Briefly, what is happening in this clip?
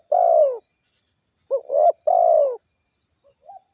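Spotted dove (tekukur) cooing in repeated phrases of several low coos.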